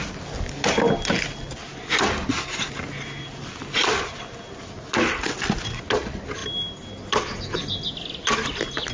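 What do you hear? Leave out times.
Hatchet chopping and trimming a forked green-wood branch.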